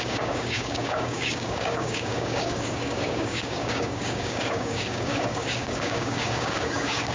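Chevy Tahoe underbody spare tire hoist being cranked counterclockwise with the jack handle's extension rods through the bumper access port, clicking about twice a second as the cable pays out and the spare tire lowers.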